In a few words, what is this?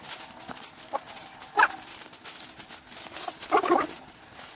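dog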